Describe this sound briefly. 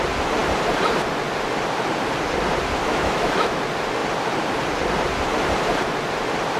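Fast-running river water rushing over rocks: a steady, even hiss of flowing water.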